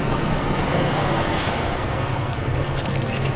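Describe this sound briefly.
Steady low engine drone and road noise from inside a moving truck cab.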